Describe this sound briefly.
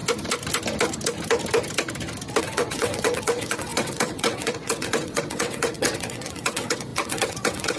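A steady low rumble with scattered metal clinks and knocks.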